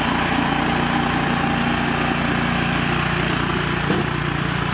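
Small engine of a two-stage walk-behind snowblower running steadily while the self-propelled machine is driven along.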